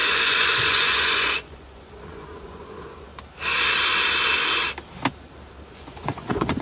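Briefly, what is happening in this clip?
Two hits drawn on a Geekvape Nova box mod running at 70 watts: a steady airy hiss through the atomizer while the coil fires.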